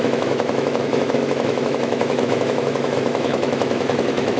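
Yamaha YFZ450R's single-cylinder four-stroke engine idling steadily, just after being started.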